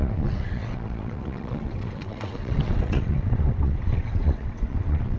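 Wind buffeting the microphone over water moving against a boat's hull, with a rough low rumble and a few sharp clicks.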